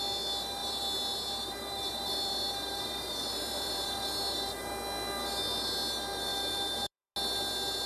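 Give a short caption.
High-frequency spindle of a Forest HS Series CNC router cutting MDF.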